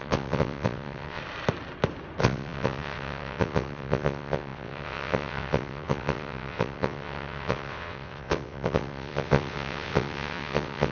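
Fireworks going off in a dense, irregular barrage of sharp bangs and pops, several a second, with a few louder bangs standing out.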